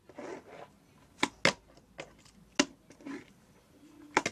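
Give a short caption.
Tech Deck fingerboard flicked and landed over and over on a tabletop.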